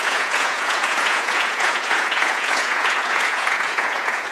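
Conference audience applauding steadily, a dense patter of many hands clapping, which begins to die away near the end.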